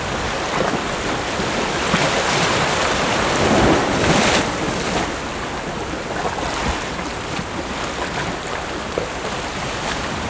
石門區尖鹿村, New Taipei City - The sound of the waves